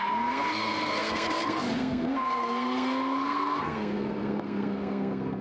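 Turbocharged six-cylinder engine of a 1972 BMW 2002 driving past under power, with a high steady whine over the engine note. The note breaks briefly about two seconds in, picks up again, then drops away near four seconds as the car goes by.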